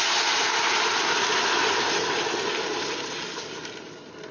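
Cold water poured steadily from a glass measuring jug into a hot stainless steel stock pot of sautéed vegetables and a whole chicken, a rushing splash that fades away over the last couple of seconds.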